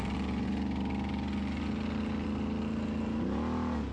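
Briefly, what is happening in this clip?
ATV engine running steadily while riding.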